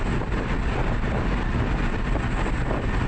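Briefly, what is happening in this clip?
Cab noise of a loaded Suzuki New Carry pickup at highway speed: its 1.5-litre four-cylinder engine running hard under an 800 kg load, with steady road and wind rumble. A high hiss comes and goes several times over it.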